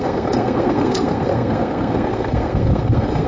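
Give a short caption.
Light clicks and low knocks from handling the Makita BO5030 orbital sander's motor parts as the field coil is pulled out of its plastic housing.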